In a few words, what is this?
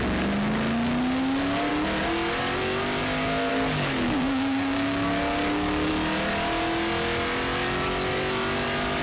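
race car engine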